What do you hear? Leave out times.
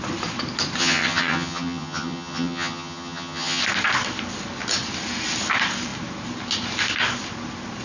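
Paper book pages being leafed through.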